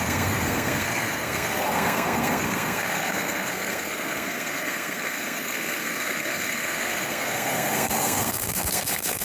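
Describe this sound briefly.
Phantom Fire Fountain, a small consumer ground fountain firework, spraying sparks with a steady hiss.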